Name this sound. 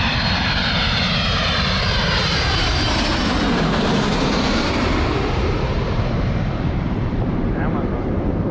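airplane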